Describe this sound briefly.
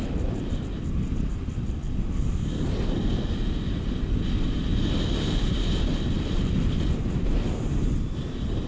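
Wind buffeting the camera's microphone in flight on a tandem paraglider: a steady, low rumbling rush.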